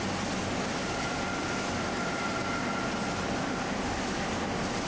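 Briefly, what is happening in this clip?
Steady workshop machinery noise.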